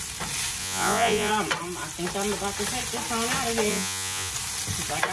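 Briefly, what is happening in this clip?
Breaded catfish fillets deep-frying in a large pan of oil with a steady sizzle, while cabbage is sautéed in a skillet with a wooden spatula that scrapes and taps against the pan.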